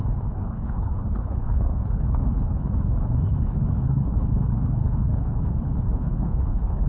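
Steady low rumble of outdoor background noise, with a brief high chirp about three seconds in.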